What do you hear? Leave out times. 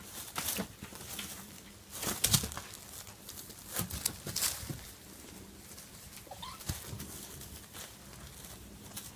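Kittens play-fighting on a cloth sheet and a woven rug: faint, scattered rustles of fabric and soft scuffles of paws, in irregular bursts.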